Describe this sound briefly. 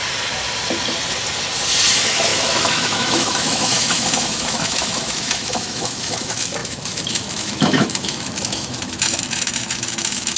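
Coconut milk poured from a metal pot into a pot of fish frying in oil.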